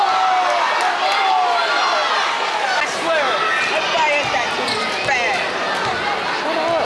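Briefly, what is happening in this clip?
Crowd of spectators talking and calling out in a school gymnasium, with many voices overlapping, and a basketball bounced on the hardwood floor at the free-throw line.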